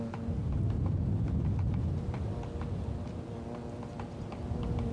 Tall Grass Prairie - A woodpecker in the Tall Grass Prairie (Oklahoma)
Some birds, a woodpecker and light wind in the bush. Recorded in the Tall Grass Prairie Reserve, in Oklahoma. Sound recorded by a MS setup Schoeps CCM41+CCM8 Sound Devices 788T recorder with CL8 MS is encoded in STEREO Left-Right recorded in may 2013 in Oklahoma, USA.
OK, USA